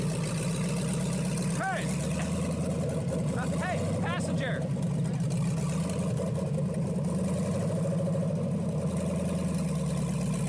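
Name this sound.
buggy engine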